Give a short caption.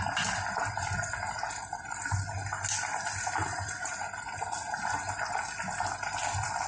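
Coconut-milk chicken stew simmering and bubbling in a stainless steel pot on a gas burner.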